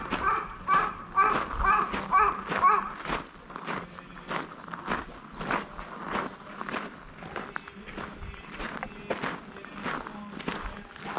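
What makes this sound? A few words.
footsteps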